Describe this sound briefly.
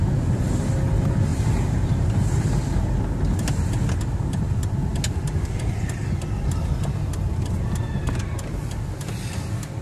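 Road and engine noise heard from inside a moving car: a steady low rumble.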